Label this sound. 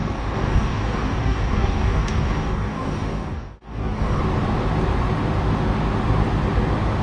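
motor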